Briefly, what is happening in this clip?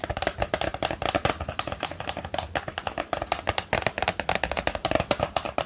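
Rapid, dense fingernail tapping and scratching on the lid of an eyeshadow palette case.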